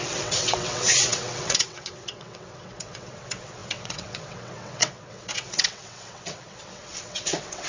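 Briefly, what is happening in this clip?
Irregular clicks and knocks of plastic parts as an HP inkjet all-in-one printer is handled and taken apart by hand, over a low steady hum.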